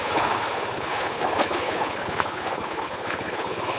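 Small motorcycle engine running at low speed along a rough dirt track, a steady rapid putter with a few sharp knocks over the bumps.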